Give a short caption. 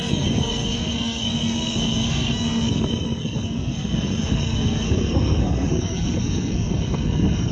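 ICE high-speed train pulling away along the platform.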